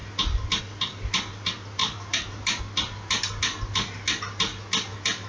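Fast, fairly even ticking, about three ticks a second, over a steady low hum.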